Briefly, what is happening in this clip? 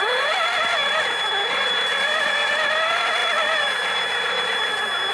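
Tonka Summit toy truck's drive motor whining as it moves.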